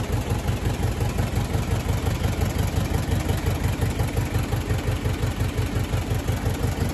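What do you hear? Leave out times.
Allis-Chalmers WD45's four-cylinder gasoline engine running steadily with a quick, even firing beat.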